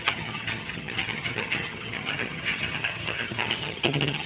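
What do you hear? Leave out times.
Mechanical clattering and rattling from a JCB 3DX backhoe loader.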